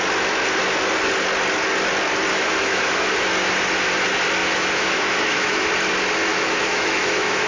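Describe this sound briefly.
Two Makita 18V cordless reciprocating saws running side by side at full speed, their blades sawing through stainless steel bar stock: a steady, loud metal-cutting noise. One saw carries a carbide-tipped thin-metal blade, the other a bimetal blade.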